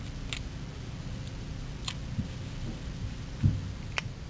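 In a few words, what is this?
hex key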